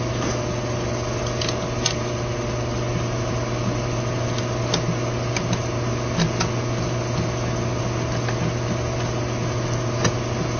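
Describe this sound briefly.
Steady background hum with scattered light clicks and taps of small metal carburetor parts being handled, as the secondary venturi is fitted to a Holley 4000 air horn with its two screws.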